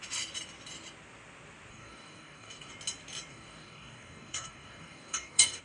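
Spoons clinking and tapping against plates and a serving bowl as rice is scooped and served: short clinks in a few small clusters, the loudest near the end.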